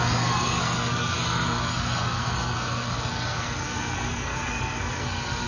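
Goodman 3-ton central air conditioner condenser running: a steady fan whoosh over a low compressor hum, fading somewhat over the first two seconds and then holding level.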